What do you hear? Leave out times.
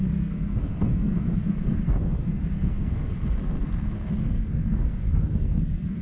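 Wind buffeting the microphone of a camera mounted on a moving bicycle: a steady low rumble, with street traffic noise mixed in.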